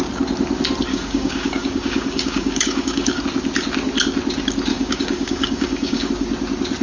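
A steady low motor hum with a fast, even pulse, under scattered faint clicks and smacks of eating by hand from a plate and chewing.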